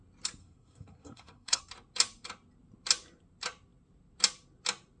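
Sharp metallic clicks and taps from metal parts being handled, about nine of them at uneven spacing.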